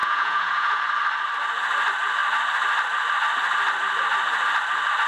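Model diesel switcher locomotive's electric motor and gears running with a steady whir and a constant high whine.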